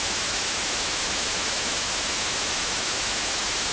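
Loud, steady white noise: an even hiss with no pitch or rhythm, unbroken throughout.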